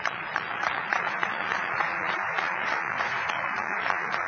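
Audience applauding: many hands clapping, breaking out suddenly and holding steady.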